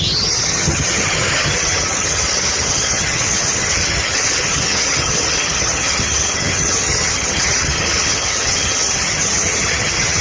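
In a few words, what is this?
angle grinder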